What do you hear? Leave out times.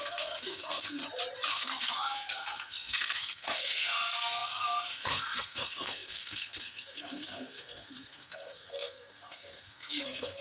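Sardine-and-egg omelette sizzling steadily in hot oil in a nonstick frying pan, with occasional scrapes and taps of a silicone spatula as it is turned.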